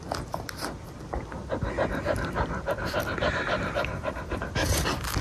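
A mother dog in labour panting softly, with faint wet clicks, briefly louder about four and a half seconds in.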